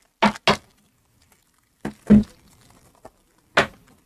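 Foil wrapper of a 2022 Panini Luminance football card pack being torn open by hand: short crinkling rips, two close together, two more about two seconds in, and one near the end.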